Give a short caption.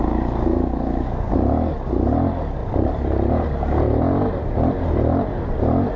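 Four-stroke dirt bike engine running under a varying throttle, its revs rising and falling over a bumpy sand trail, with wind noise on the microphone.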